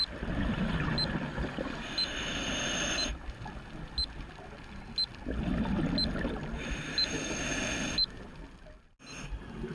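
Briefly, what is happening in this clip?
Scuba diver breathing through a regulator underwater.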